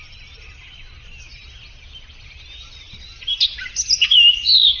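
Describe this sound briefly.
Birds chirping and calling.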